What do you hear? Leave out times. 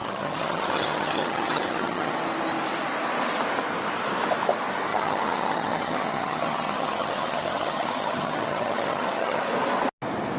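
Tractor-trailer trucks rolling past close by, a steady heavy rumble of engines and tyres.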